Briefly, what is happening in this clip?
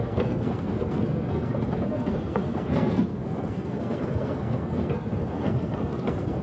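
A team of sled dogs running on a gravel trail, pulling a wheeled cart: a steady rumble and rattle of wheels rolling over gravel, mixed with the dogs' footfalls.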